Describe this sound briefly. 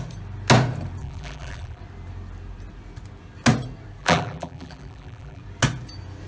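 A large kitchen knife chopping raw chicken on a thick wooden chopping board: about nine sharp chops in uneven groups.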